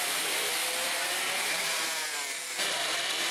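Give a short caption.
Racing motorcycle engines at high revs, a buzzing mix of several bikes with pitch rising as they accelerate.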